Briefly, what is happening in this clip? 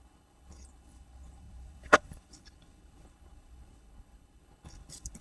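Small sharp clicks and taps of a soldering iron and fine wire being worked on a circuit board.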